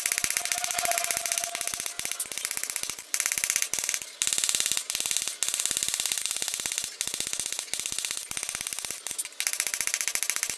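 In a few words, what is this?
hammer on anvil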